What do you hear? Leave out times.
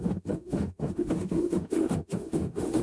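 Hands rubbing, scratching and squeezing a rubbery spiky squishy ball close to the microphone, a dense, rapid run of rubbing and scraping strokes with the strands rustling.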